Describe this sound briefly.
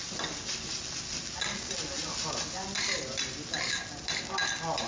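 Fried rice with diced beef sizzling on a steel teppanyaki griddle, over a steady hiss.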